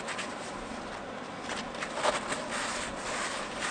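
Blue paper shop towel rubbing and wiping inside a bore of a Caterpillar 1693 engine block, cleaning gunk out of the oil groove, in irregular strokes with one louder scrape about two seconds in.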